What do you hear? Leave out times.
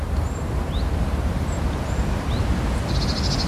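Winter woodland ambience.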